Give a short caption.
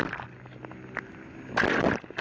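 A motorboat under way.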